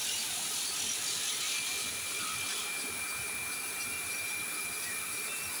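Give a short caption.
A high-pressure water jet spraying against the perforated steel mesh of a ship's sea chest strainer to clean it, a loud steady hiss.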